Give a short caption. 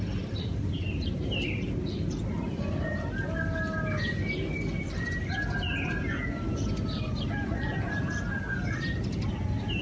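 Morning birds chirping in short, scattered calls over a steady low city hum.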